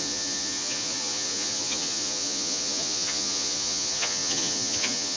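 Pneumatic canvas-frame forming machine running: a steady high air hiss over a faint machine hum, with a few sharp clicks and knocks in the second half as its actuators move.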